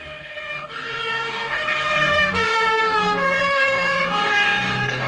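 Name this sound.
siren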